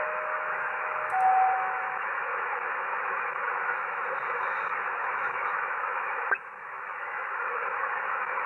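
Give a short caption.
Shortwave receiver audio from an Icom IC-R71E tuned across the 20 m amateur band.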